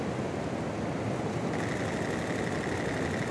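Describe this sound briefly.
Heavy surf breaking on a rough sea, mixed with wind.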